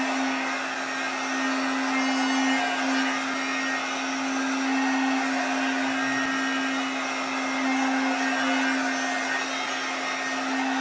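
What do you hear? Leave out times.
Vitek hair dryer with a round brush attachment running steadily, a rush of blown air over a constant hum from its motor.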